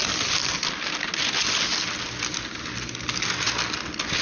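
A sheet of parchment paper crackling and rustling continuously as it is lifted and handled by hand.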